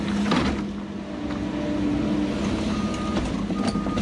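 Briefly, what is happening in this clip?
Hyundai crawler excavator's diesel engine running under hydraulic load while it digs riverbank riprap, with rock knocking and clattering in and out of the bucket.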